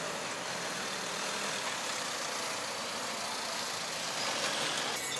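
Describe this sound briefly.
A van's engine idling steadily under an even hiss of outdoor noise.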